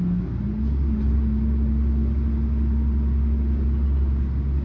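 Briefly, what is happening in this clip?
Orion VII city bus heard from on board while under way.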